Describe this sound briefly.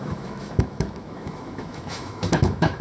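Irregular sharp clicks and knocks: a few scattered single ones.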